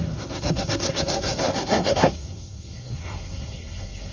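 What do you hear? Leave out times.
Sandpaper rubbing back and forth along the sharp edge of a wooden boat beam.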